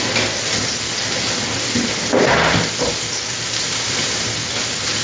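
A kitchen cupboard door shutting with a single thump about two and a half seconds in, over a low steady background hum.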